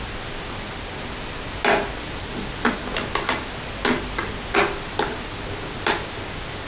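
An irregular series of sharp ticks or taps, about ten over five seconds. The first, about two seconds in, is the loudest.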